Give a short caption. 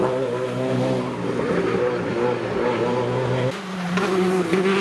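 Turbocharged 1.6-litre four-cylinder R5 rally cars, among them a Hyundai i20 R5 and a Citroën DS3 R5, one after another at full attack through tight corners. The engines rev up and drop back through quick gear changes, with tyres squealing at times. The sound jumps abruptly from one car to the next several times.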